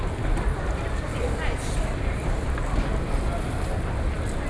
Zhongxiao Fuxing Station - Soundwalk
Zhongxiao Fuxing Station, In the process of moving escalator, Sony PCM D50 + Soundman OKM II